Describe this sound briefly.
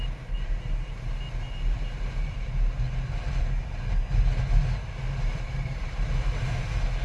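Touring motorcycle riding at steady road speed, its engine and the wind on the microphone making a continuous low rumble, heard from on the bike.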